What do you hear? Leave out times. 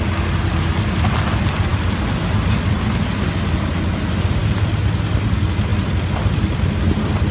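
A 1999 Dodge Ram 2500 service-body pickup driving slowly, its engine running at a steady low hum, with faint scattered crackles of tyres on gravel.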